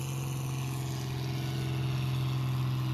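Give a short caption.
Farmall 560 tractor engine working hard while pulling a weight-transfer sled.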